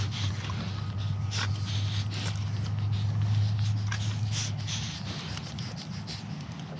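Goats nosing and mouthing at the camera and the wire fence: scratchy rubbing with scattered light clicks. A steady low hum runs underneath and stops about four and a half seconds in.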